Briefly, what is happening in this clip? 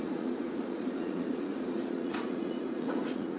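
Slotted spatula knocking and scraping against a frying pan as chicken and vegetables are stirred.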